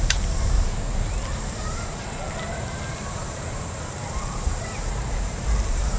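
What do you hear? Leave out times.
Pond-bank ambience: a high insect buzz swelling and fading in waves.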